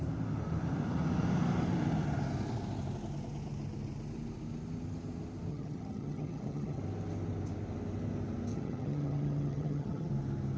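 City bus engines as buses pull out and pass close by. The sound swells to its loudest about one and a half seconds in, then the buses run on at low speed with a steady engine hum.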